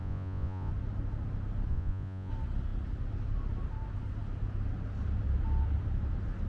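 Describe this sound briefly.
Steady road-traffic rumble of a city street.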